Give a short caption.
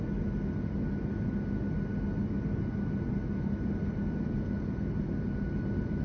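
Boeing 737 MAX 8's CFM LEAP-1B turbofan engines at low taxi power, heard inside the cabin over the wing: a steady hum and rumble as the jet taxis onto the runway.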